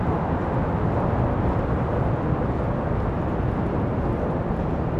Lexington Ave, New York, NY, USA - Lex Ave Walk
A short walk around Lexington Ave., starting at the Chrysler Building and moving up towards E47st street and then Park Ave.
General sounds of traffic, pedestrians, constructions, and footsteps.
11 February 2022, ~11:00